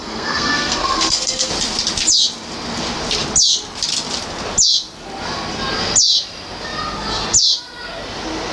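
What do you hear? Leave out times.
Sparrow fledglings begging for food at a feeding adult.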